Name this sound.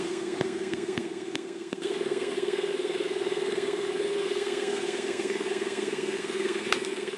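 impact wrench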